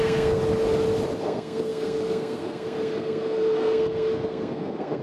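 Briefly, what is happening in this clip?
An easyJet Airbus A320neo's CFM LEAP-1A turbofans at take-off power as it rolls down the runway and climbs away.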